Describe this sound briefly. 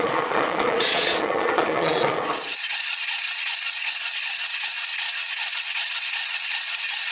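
Metal shaper cutting a cast-iron workpiece.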